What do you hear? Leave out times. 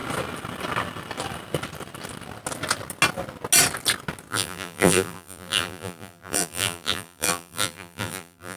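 Close-miked eating with the hands: fingers mixing rice against stainless steel plates and mouths chewing, heard as a string of faint, irregular clicks and ticks.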